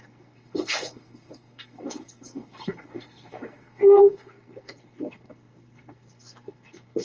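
Soft scattered scratches and dabs of a paintbrush on watercolour paper, with one short, loud pitched squeak or yelp about four seconds in.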